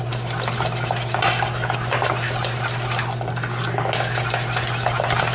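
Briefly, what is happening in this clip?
A spoon stirring a thick, wet, grainy mixture in a stainless steel pot, with irregular scraping and clinking against the metal sides.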